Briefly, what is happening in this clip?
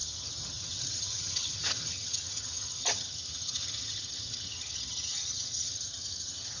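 Hot chicken kebab (juje kebab) sizzling on metal skewers just out of a tandoor, a steady hiss with a few sharp clicks.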